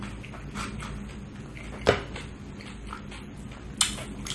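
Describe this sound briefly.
Close-up eating of panipuri: a few sharp, crisp clicks.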